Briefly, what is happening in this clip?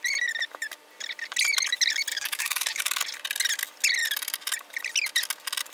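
Scissors snipping through fabric: a few scattered cuts.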